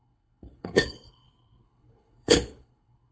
Sound effects > Objects / House appliances
A tin metal lid opening and closing.